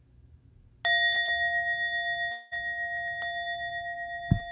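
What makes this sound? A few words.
bell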